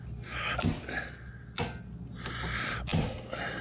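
Three sharp hammer blows with a metallic ring on the end of a screwdriver set in a stuck handlebar control-housing screw, knocking it loose.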